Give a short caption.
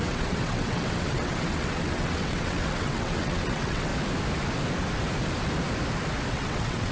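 Steady, unbroken rushing hiss carried on the analog FPV video link's audio channel, with a faint thin high tone running through it.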